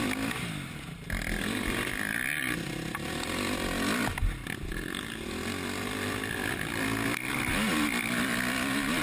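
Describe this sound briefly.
Four-stroke KTM motocross bike engine heard close-up from the bike, revving up and falling back again and again as the rider works the throttle and gears, with clattering knocks over the bumps of the track.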